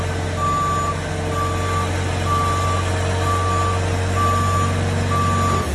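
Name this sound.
forklift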